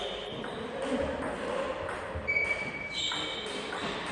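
Table tennis ball clicking repeatedly, roughly every half second, while players between points bounce it. Rubber-soled shoes squeak sharply on the sports hall floor a few times.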